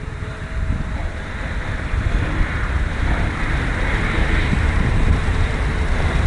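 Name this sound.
wind noise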